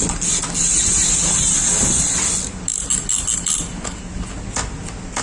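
A size-7000 Daiwa spinning reel being cranked by hand: a steady high whir from the turning rotor and gears, showing the reel runs smoothly. The whir stops a little under two and a half seconds in, followed by a quick cluster of clicks and then a few light knocks from handling the reel.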